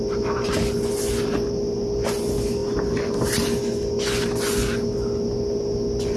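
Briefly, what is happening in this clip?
Pages of a large hardcover photo book being turned and smoothed by hand.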